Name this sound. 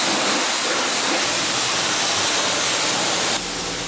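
pressure washer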